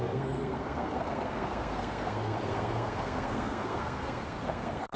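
City street traffic noise: a steady rush with a low hum that comes and goes, around a streetcar standing at a stop. The sound cuts out for an instant near the end.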